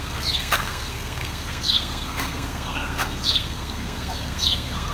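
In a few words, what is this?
bird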